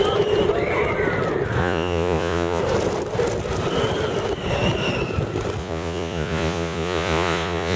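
Roller coaster train running through a dark enclosed section: a loud steady rumble of wheels on track and rushing air, with a few short high squeals over it.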